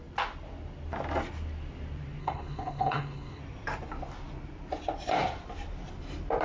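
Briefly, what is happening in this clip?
A Mazda 626's clear plastic turn-signal housing being handled and pressed against a tabletop: a run of irregular clicks and knocks of plastic.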